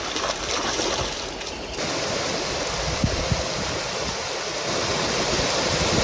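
Shallow river rapids rushing steadily over rocks, with wind on the microphone. The sound shifts abruptly about two seconds in, and a brief thump stands out a little after three seconds.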